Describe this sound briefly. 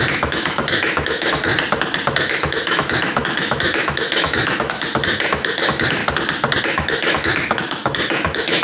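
Metal taps on tap shoes striking the floor in a fast, unbroken stream of clicks as the Cincinnati tap step (spin, heel, shuffle, heel, step) is repeated over and over.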